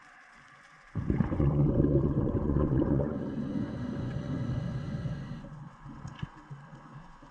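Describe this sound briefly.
Underwater recording: a faint steady underwater background.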